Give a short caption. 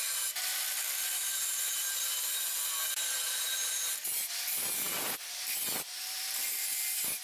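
Electric angle grinder grinding a steel knife blade.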